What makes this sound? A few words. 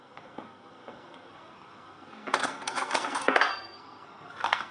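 spice packet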